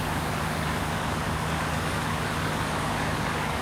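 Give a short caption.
Semi tractor's diesel engine running steadily as the tractor pulls away from its unhooked flatbed trailer.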